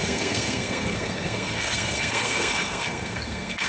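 Paneer cubes sizzling as they fry in oil in a kadhai while a ladle stirs them, with one sharp clank of the ladle against the pan near the end.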